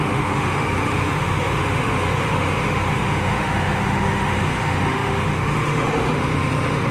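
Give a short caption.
Diesel engines of a Kobelco hydraulic excavator and a dump truck running steadily while the excavator digs and loads soil into the truck bed.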